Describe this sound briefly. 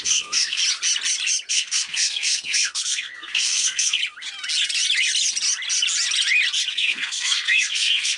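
Several female budgerigars chattering without a break: a busy stream of quick, high chirps and warbles.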